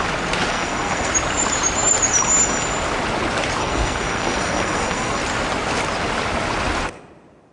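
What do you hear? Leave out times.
Steady rush of a forest stream over rocks.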